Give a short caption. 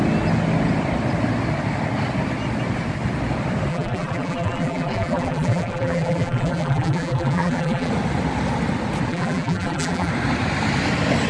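Motor vehicles passing on a road.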